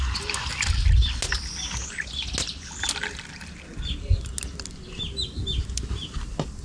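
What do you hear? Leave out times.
Birds chirping and calling, many short calls throughout.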